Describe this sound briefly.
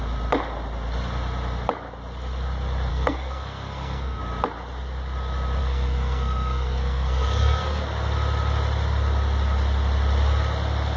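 Felling wedge being pounded into a redwood's cut.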